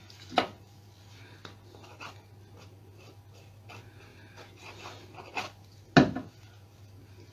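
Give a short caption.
Cardstock layers being handled, slid and pressed down on a cutting mat: soft paper rustling broken by a few sharp taps.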